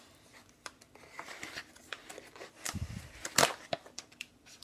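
Glossy plastic packet being crinkled and torn open by hand: a run of sharp crackles, the loudest about three and a half seconds in, with a dull bump just before it.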